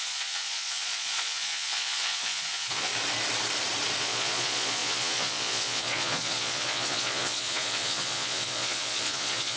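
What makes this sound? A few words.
frying food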